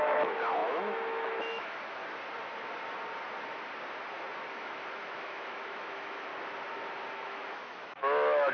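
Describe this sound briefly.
CB radio receiver on channel 28 (27.285 MHz) between long-distance transmissions: a voice trails off with faint steady whistles.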